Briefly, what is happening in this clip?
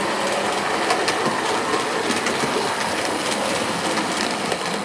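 Hornby OO gauge Stanier Class 4P model locomotive running along the track: a motor whirr with fine wheel clicks over the rail joints.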